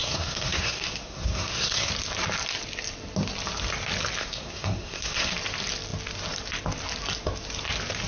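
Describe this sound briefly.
A hand squeezing and mixing wet onion bhaji batter of sliced onion and gram flour in a stainless steel bowl, making an irregular wet squelching crackle with a few louder thumps.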